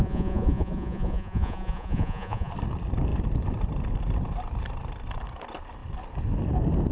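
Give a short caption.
Mountain bike (a 29er) rolling over a gravel dirt road: a steady rumble of tyres and rattle from the bike, with wind buffeting the microphone in uneven gusts and scattered clicks.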